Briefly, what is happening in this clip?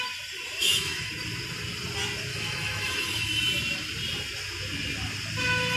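Busy city road traffic: a steady rumble of engines and tyres with car horns honking several times.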